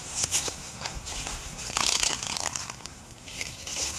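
Pelvic binder strap being pulled tight and pressed down to fasten around the hips: faint scratchy tearing and crinkling, in short bursts about half a second in and a longer one about two seconds in.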